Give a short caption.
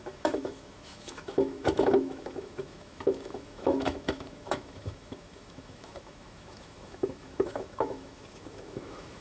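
Irregular clicks, taps and light knocks of metal parts as the front housing of a Bolex M8 film projector is handled and fitted onto its pins.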